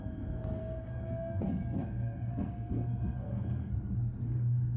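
Interior of a moving train: a steady low running hum, a few sharp wheel clacks over rail joints about one and a half to three seconds in, and a faint whine that rises slightly early on.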